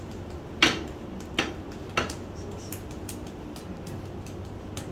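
Hand pats and slaps on a child's bare arm during a massage: three sharp pats about a second, a second and a half and two seconds in, with fainter taps between.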